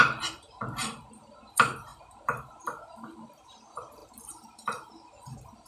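Kitchen knife chopping boiled chicken liver on a cutting board: irregular knocks of the blade hitting the board, about one or two a second, the loudest in the first two seconds.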